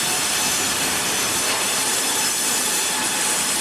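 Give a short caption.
Tandem vertical log bandsaws running and cutting a log as a hydraulic log carriage feeds it through: a loud, steady hiss of sawing.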